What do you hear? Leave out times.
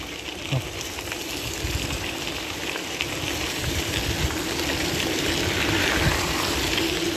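Bicycle tyres rolling on a gravel trail.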